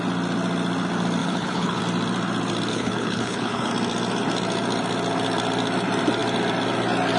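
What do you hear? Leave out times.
Powertrac 60 tractor's diesel engine working steadily under load as it drags a tree trunk over dry ground.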